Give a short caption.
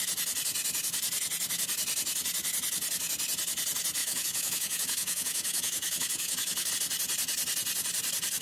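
Steam launch pumping: a steam-driven pump aboard a small steam boat working steadily, giving an even, hissing, rasping run with no pauses.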